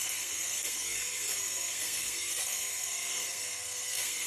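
Bull Tool 750-watt hollow-chisel mortiser running steadily with a high whine while its chisel is lever-fed into a wooden beam, with a few short knocks along the way.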